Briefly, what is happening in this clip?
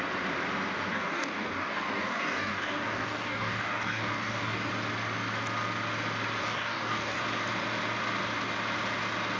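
1989 MECOF CS 88 G bed milling machine running.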